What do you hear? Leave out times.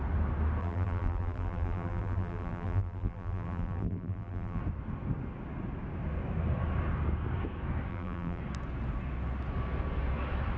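Jet engines of an Airbus A320-200 (IAE V2500 turbofans) at approach power as the airliner flies in low on final approach.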